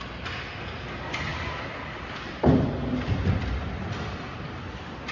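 Ice hockey play in an arena: sharp clacks and knocks of sticks and puck over a steady hiss, with a heavier thud a little under two and a half seconds in.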